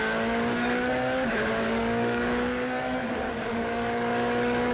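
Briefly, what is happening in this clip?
Ferrari 430 GT2's V8 racing engine at full throttle, heard from inside the cockpit.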